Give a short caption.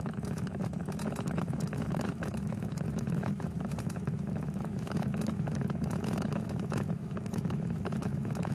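Steady rumble and rattle picked up by a bicycle-mounted camera while riding along a road, with many small knocks throughout from road vibration.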